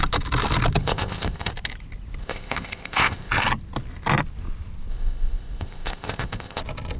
The Lozere mounts. This desertic area is made of granite stones. It's completely different from surroundings. Here, I'm playing with the stones, in aim to show what is different with it. Especially, it screechs.
28 April 2016, 12:00